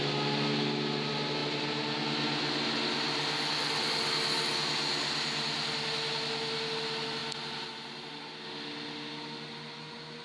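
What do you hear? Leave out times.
Diesel multiple unit standing at the platform with its engines idling.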